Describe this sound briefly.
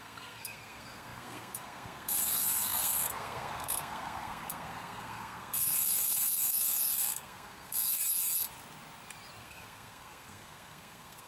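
Fishing reel ratcheting in bursts of rapid clicks: several short bursts.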